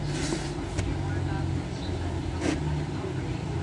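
Indistinct background voices over a steady low rumble, with a few faint clicks.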